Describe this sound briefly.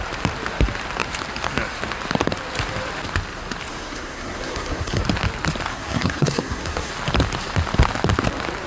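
Steady heavy rain falling on umbrellas and rain gear, with many sharp, irregular drop hits close by.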